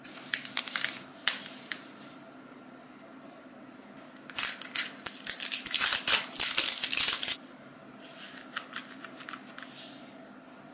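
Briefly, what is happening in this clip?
Salt grinder filled with rock salt crystals being twisted.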